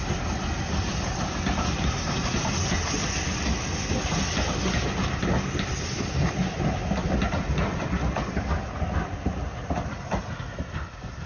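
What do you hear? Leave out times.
Steam locomotive No. 31592, an SECR C class 0-6-0 tender engine, approaching and passing with its train of coaches: steam hiss and the rattle of wheels on rail.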